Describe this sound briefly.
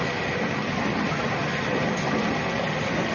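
KRL commuter electric train passing close by, a loud steady rumble and clatter of its wheels on the rails.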